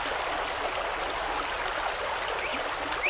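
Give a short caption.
Mountain stream running over rocks in small cascades, a steady rush of water.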